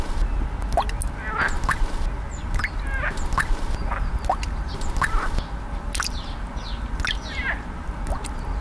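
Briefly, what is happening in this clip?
Birds calling outdoors.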